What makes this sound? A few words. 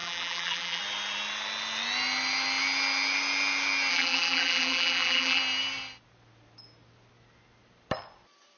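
wire brush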